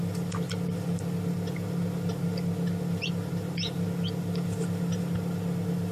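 A chick peeping twice, short high chirps about three and four seconds in, over a steady low hum, with a few faint clicks in the first second or so.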